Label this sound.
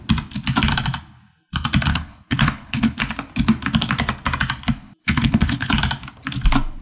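keyboard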